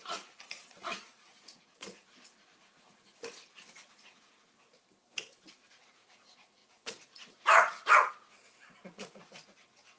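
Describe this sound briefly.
Yorkshire terriers playing, panting and scuffling.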